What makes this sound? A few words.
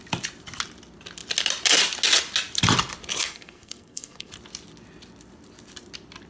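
packing tape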